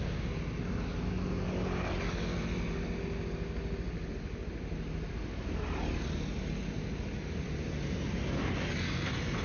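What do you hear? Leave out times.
Long-reach hydraulic excavators' diesel engines running steadily while dredging mud.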